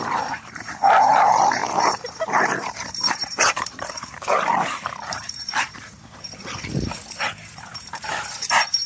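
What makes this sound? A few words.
dog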